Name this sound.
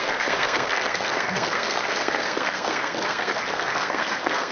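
audience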